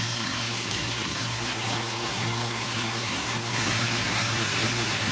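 Petrol-engine inflator fan running steadily, its engine hum mixed with the rush of air blowing into a hot-air balloon envelope during cold inflation. The sound gets a little louder and brighter about three and a half seconds in.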